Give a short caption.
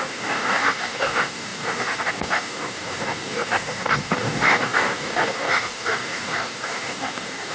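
Footsteps and rustling through dry grass and palm scrub, coming in irregular bursts.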